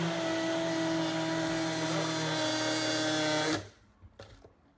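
Single-serve personal blender running with a steady motor whir, then cutting off suddenly about three and a half seconds in; a few faint knocks follow.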